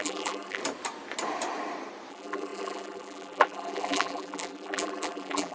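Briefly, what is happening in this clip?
Irregular clicks and small knocks from hand work on a motorcycle's front brake during bleeding.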